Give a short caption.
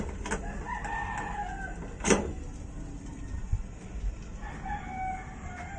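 Roosters crowing, three crows in all, with two sharp clanks from the enamel kettle being handled on the gas stove.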